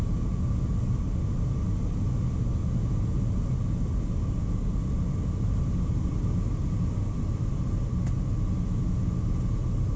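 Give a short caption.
2004 GMC Savana 3500's engine running steadily, heard from inside the cab along with the dashboard blower fan pushing air through the vents.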